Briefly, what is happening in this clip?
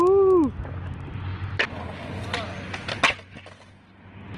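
Skateboards rolling on concrete, with repeated sharp clacks of the boards popping and landing as tricks are tried. The clacks come at irregular intervals throughout.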